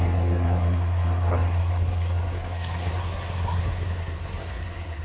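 A truck's engine running close by, a steady low drone that fades over the last couple of seconds, with rain hissing on the wet street. One short sharp sound cuts through about one and a half seconds in.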